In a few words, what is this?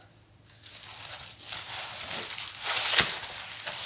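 plastic film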